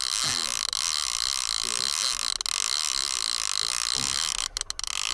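Deep-drop fishing reel working under the load of a hooked fish: a steady mechanical whir.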